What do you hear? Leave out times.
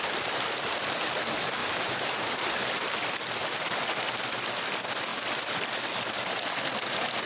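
Muddy river in flood, rushing and churning over a submerged ridge in its bed: a steady rushing noise that does not let up.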